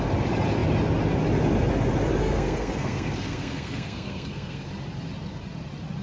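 Class 47 diesel locomotive with its Sulzer twelve-cylinder engine running as it passes close by, loudest about one and a half seconds in. Its Pullman coaches then roll past with a rumble that fades away.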